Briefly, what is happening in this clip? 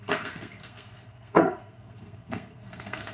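Tarot cards being handled: a few short, sharp card snaps and slaps.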